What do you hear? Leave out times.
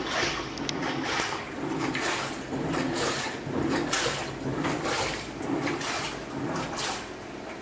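LG top-loading washing machine agitating its drum of water.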